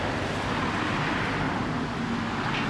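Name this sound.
ambient noise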